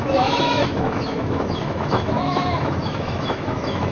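Animal calls: one drawn-out call about half a second in and another about halfway through, over a steady low background noise.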